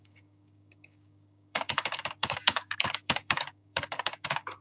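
Typing on a computer keyboard: a quick run of keystrokes starting about one and a half seconds in and lasting about three seconds, with a short pause near the end.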